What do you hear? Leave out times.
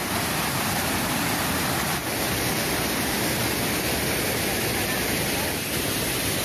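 Steady rushing of a waterfall and the river cascading over a stone weir below it.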